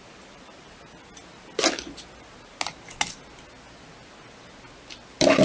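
Small sharp clicks of metal jewelry tools and copper wire being handled: one just under two seconds in, two around three seconds in, and a louder double click near the end.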